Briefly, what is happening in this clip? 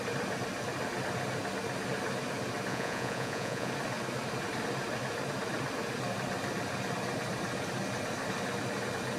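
Milling machine spindle running steadily with a centre drill fitted, a constant motor hum.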